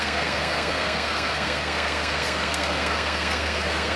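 Fire engine's motor running steadily, heard as a low constant drone, under a broad steady rushing noise from the blaze and the water jets.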